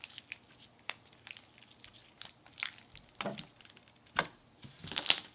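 Stretchy, jiggly Scentos slime being stretched, folded and pressed down by hand, giving irregular sticky clicks and small bubble pops, with the loudest clusters in the second half.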